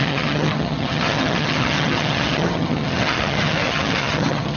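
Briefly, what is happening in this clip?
Aerial firework shells bursting.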